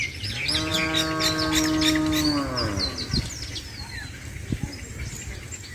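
A cow lowing once for about two seconds, a steady low moo that falls in pitch at the end, over small birds chirping. Two short knocks follow a little later.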